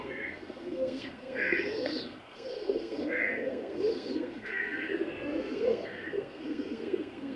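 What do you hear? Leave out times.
A flock of domestic fancy pigeons cooing, several birds overlapping in a continuous pulsing murmur. Brief higher chirps come in now and then over the cooing.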